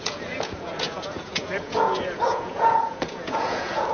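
Indistinct voice sounds about two seconds in, over scattered sharp clicks and knocks.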